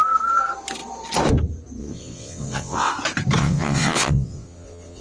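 A short high squeak, then a loud knock and, a couple of seconds later, a spell of knocks and rattling as a refrigerator door is pulled open and jostled.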